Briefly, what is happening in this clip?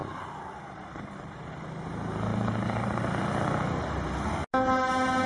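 Heavy truck diesel engines running loud as the trucks drive past close by, with revs rising and falling.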